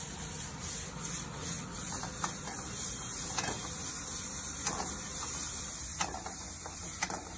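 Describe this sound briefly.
Chilli chicken frying in a wok over a high-flame gas burner, a steady rushing and hissing.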